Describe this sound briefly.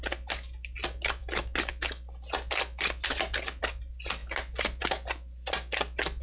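A tarot deck being shuffled by hand.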